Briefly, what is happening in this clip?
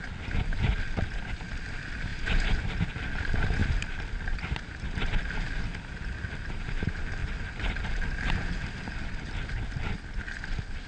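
Mountain bike descending a dirt forest trail at speed: tyres rolling over dirt and roots, the bike rattling and clattering, and wind rushing over the microphone, with heavy thumps over bumps.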